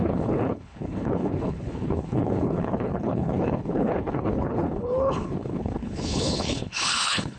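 Wind buffeting the microphone, a steady low rumbling rush, with a short rising voice-like sound about halfway through and two brief hissing bursts near the end.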